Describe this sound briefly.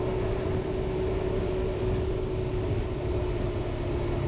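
Honda VFR800's V4 engine pulling up through the gears.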